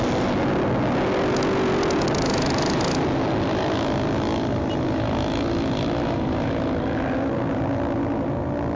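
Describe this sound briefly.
Several racing road motorcycles on a sand track, engines at high revs, their notes overlapping and rising and falling as the bikes accelerate and pass.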